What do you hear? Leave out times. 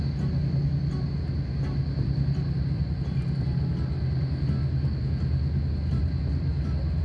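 Passenger train heard from inside the carriage while under way.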